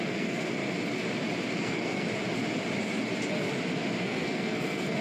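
Automatic car wash equipment running, giving a steady, even rush of machine and spray noise.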